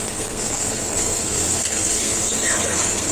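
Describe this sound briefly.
Chopped onions sizzling in hot oil in a metal kadhai, with a metal spatula scraping and clicking against the pan as they are stirred; the onions are being sautéed until brown.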